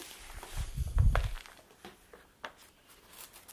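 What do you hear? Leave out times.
Pages of a handmade notebook of stiff dyed paper and parchment being turned and handled: dry rustling and crisp page clicks, with a few low thumps of the book being handled.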